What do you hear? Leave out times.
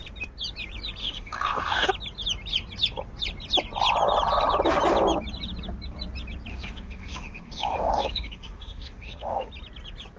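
Chicks peeping in quick, high, continuous cheeps.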